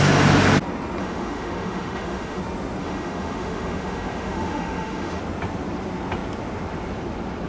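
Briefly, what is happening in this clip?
Electric commuter train pulling out, its traction motors whining and rising slightly in pitch over loud rolling noise.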